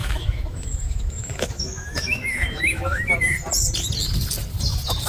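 Wind rumbling on the microphone, with a few faint, short bird chirps about one and a half to three and a half seconds in.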